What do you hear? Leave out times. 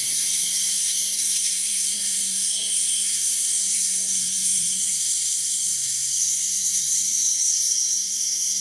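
Pancake electric motor with a spinning disc rotor, slowing down.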